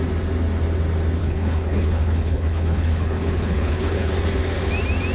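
Steady drone of a Robin R2160's four-cylinder piston engine and propeller, heard inside the cockpit with wind noise over the canopy, during a barrel roll.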